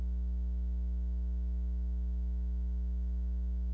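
Steady electrical mains hum: a low, unchanging drone with a set of fainter, higher steady tones above it.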